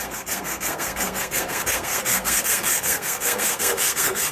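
Small pad scrubbed rapidly back and forth over the painted sheet-steel panel of a 1951 Chevy truck, about six strokes a second, rubbing back fresh blue-green paint that came out too bright.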